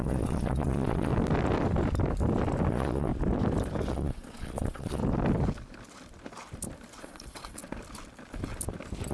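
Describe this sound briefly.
Footsteps on a concrete path.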